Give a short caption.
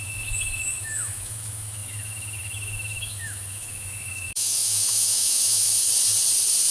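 Outdoor ambience.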